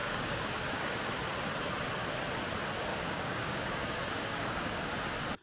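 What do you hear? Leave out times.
A mountain creek rushing steadily over mossy boulders and small cascades.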